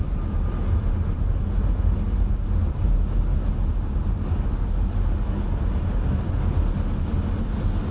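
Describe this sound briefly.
Steady low rumble of a car's engine and tyres, heard from inside the cabin while driving slowly in city traffic.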